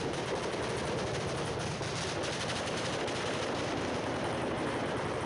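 A long string of firecrackers going off without a break: a rapid, continuous crackle of bangs.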